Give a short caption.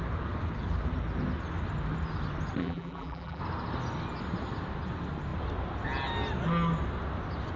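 Domestic geese honking a few times.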